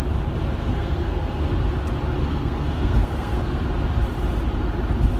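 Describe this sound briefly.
Car cabin road noise at motorway speed: a steady low rumble of tyres and engine heard from inside the car.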